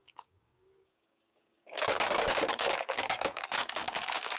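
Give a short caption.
Car tyre rolling over and crushing plastic bottles and spouted drink pouches, in several bursts of crackling and crunching.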